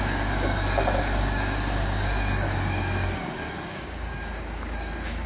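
SANY concrete mixer truck's engine running while its reversing alarm beeps steadily.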